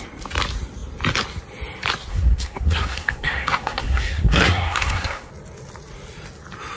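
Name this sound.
footsteps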